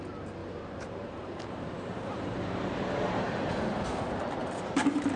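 Road traffic: a vehicle passing, its noise swelling over a couple of seconds. About four and a half seconds in there is a sharp knock, the loudest sound, followed by a few smaller clicks.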